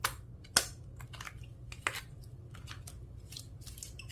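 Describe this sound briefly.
Clear slime being handled and mixed by hand: irregular sharp sticky clicks and snaps.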